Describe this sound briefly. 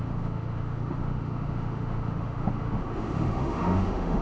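Single-cylinder dual-sport motorcycle engines idling steadily.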